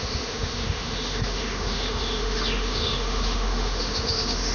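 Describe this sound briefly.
Mud dauber wasps (Sceliphron) buzzing with a steady, slightly wavering hum as they work on wet mud.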